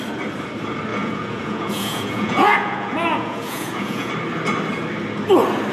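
A steady noisy gym background runs throughout, broken by several brief hissing bursts and two short voiced calls about two and a half and three seconds in, during a set of heavy barbell back squats.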